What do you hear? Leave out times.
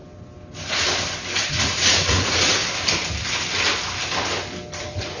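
Items being rummaged through and handled in an open refrigerator.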